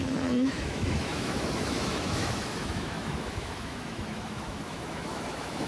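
Steady wash of small waves breaking on a sandy beach, with some wind rumble on the microphone.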